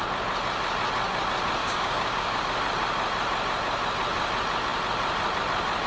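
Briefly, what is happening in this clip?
Caterpillar 3126 diesel engine of a 2000 Ford F650 bucket truck running steadily, powering the boom's hydraulics.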